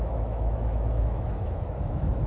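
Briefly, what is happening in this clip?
Coach driving along a road, heard from inside the passenger cabin.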